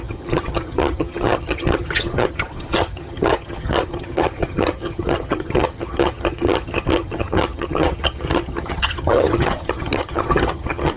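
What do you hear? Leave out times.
Close-miked eating sounds: crunchy bites and chewing, a dense run of quick crisp clicks that carries on without a break.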